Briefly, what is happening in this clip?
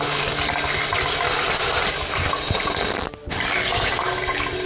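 Tap water running steadily and splashing over a small metal faucet aerator part held in the stream, into a glass vessel sink.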